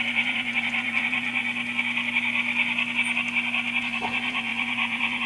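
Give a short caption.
N scale model steam locomotives running past close by.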